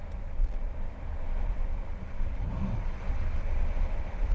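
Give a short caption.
Wind buffeting the helmet-mounted camera's microphone as a downhill mountain bike rolls fast over a dirt and grass ski run.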